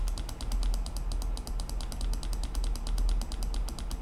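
A key pressed over and over, giving a quiet, steady run of clicks several times a second, as the down arrow scrolls a calculator menu.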